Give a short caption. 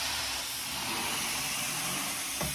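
Carpet extraction wand under suction.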